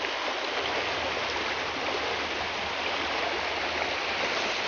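Shallow, riffled small stream rushing over rocks, a steady even rush of water.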